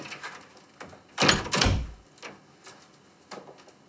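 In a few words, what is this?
door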